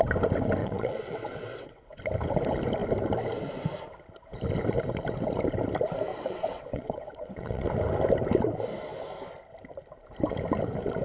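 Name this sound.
scuba regulator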